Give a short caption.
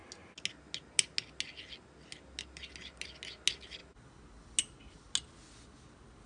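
Metal teaspoon clinking and scraping against a small ceramic bowl while stirring a thick sauce.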